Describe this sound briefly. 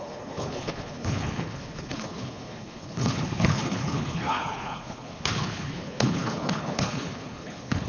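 Basketballs bouncing irregularly on a hardwood gym floor.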